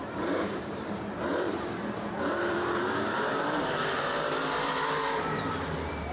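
Zombie monster truck's supercharged V8 engine revving. Short throttle blips come first, then a long climbing rev that cuts off sharply about three-quarters of the way through and settles into a lower rumble.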